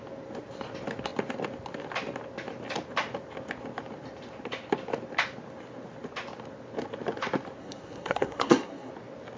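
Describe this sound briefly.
Cardboard and paper parts being handled: irregular light clicks and taps as a card stand is slid onto the edge of a paper planetarium dome.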